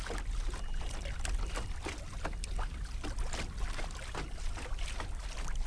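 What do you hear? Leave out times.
Wind buffeting the microphone with a heavy low rumble, while choppy waves slap and lap irregularly against the hull of a small plastic boat.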